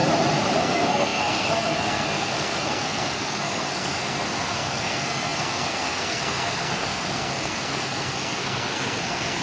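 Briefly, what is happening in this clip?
Steady rushing of a swollen, muddy river in flood, with the drone of a twin-turboprop airliner's engines and propellers as it slows on the runway and taxis.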